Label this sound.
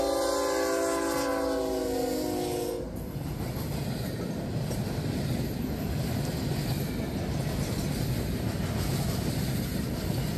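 freight train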